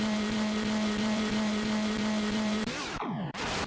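Heavily distorted, effects-processed audio: a loud buzzing tone held at one pitch for nearly three seconds, then pitch glides falling away and choppy, cut-up glitch noise near the end.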